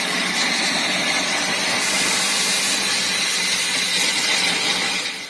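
Dremax DX660 centrifugal grater running, its spinning drum blades grating almonds into meal: a loud, steady whir and grinding hiss over a low motor hum, fading out near the end.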